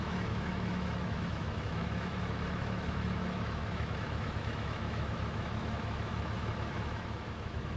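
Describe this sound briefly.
John Deere 310D loader backhoe's turbocharged diesel engine idling steadily.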